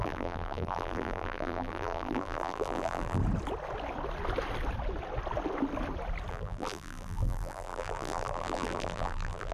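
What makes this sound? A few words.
water splashing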